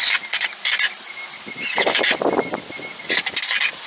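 Cordless drill with a countersink bit boring into pressure-treated decking boards in four short bursts.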